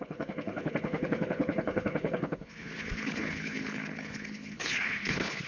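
Battle sound from archival Vietnam War footage. A fast, even rattle of about ten pulses a second swells and cuts off just under two and a half seconds in, a steady drone follows, and a sharp crack comes about four and a half seconds in.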